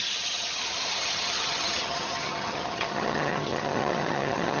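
Inside a moving Scania CN113ALB city bus on a wet road: a loud hiss of tyres and spray for the first couple of seconds. Then the low diesel engine hum builds from about three seconds in.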